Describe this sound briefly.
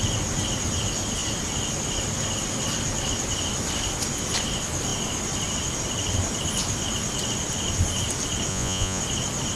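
Crickets chirping steadily.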